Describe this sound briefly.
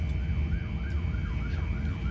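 Steady low rumble of a long procession of cruiser motorcycles, mostly Harley-Davidsons, riding past, heard through a vehicle's windscreen.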